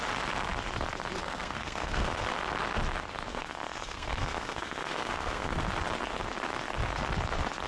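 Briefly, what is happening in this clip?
Steady rain falling on wet pavement and parked cars.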